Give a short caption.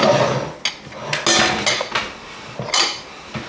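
Ceramic bowls and spoons clinking and knocking as they are stacked into a large glass bowl and cleared from a table. A string of sharp clinks.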